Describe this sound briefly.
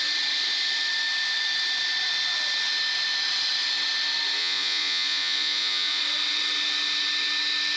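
Four-axis CNC router's spindle running at speed and milling a block of polystyrene foam: a steady high whine over a hissing cutting noise that swells and eases slightly as the tool moves through the foam.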